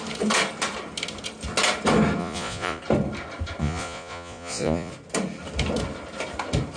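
Irregular knocks, clunks and rattles of hard objects being handled and moved in a small cupboard, a dozen or so, uneven in spacing and loudness.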